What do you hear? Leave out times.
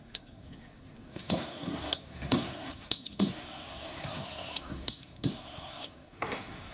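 A small hand tool and hands working the wiring of a subwoofer amplifier plate: an irregular string of about ten sharp clicks and snaps over a soft rustle of cables being handled.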